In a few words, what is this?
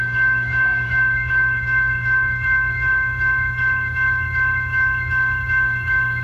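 crossing bell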